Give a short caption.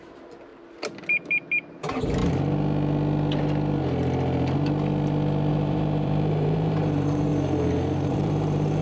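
Kubota KX41-3V mini excavator: a few short beeps.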